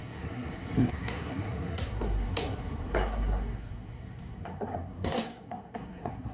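Small metal clicks and taps as a bolt and screws are handled and fitted by hand to fasten a steel handle rod to the plastic axle clamp of a drum seeder, with a sharper clack a little past five seconds in.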